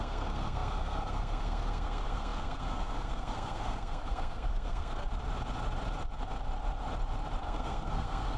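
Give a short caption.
Bucket truck's engine idling steadily, kept running to drive the raised aerial lift.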